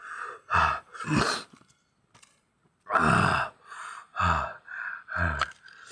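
A man's short, breathy groans and grunts, one after another, some falling in pitch, as he bites into green mango mixed with chili: reactions to the burn of the chili.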